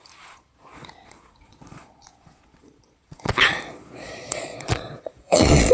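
A young girl coughing close to the microphone, after a few quiet seconds: a short cough about three and a half seconds in, then a louder one near the end.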